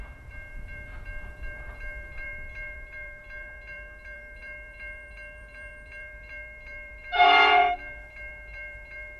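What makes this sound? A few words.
train horn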